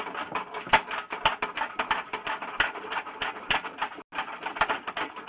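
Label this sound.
sewer camera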